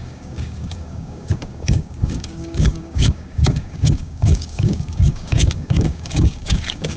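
A fillet knife scraping and cutting the last scraps of meat off a deer's leg bone in quick repeated strokes, about two or three a second, starting about one and a half seconds in.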